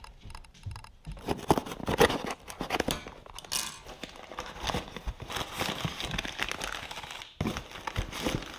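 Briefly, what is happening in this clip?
Plastic packaging bags being crinkled and torn open by hand as parts are unwrapped, in uneven bursts of rustling.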